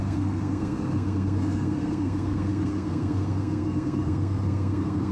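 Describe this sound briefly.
Kubota DC60 combine harvester running steadily with a low, even drone while it cuts lodged rice.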